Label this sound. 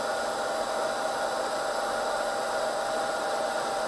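hair dryer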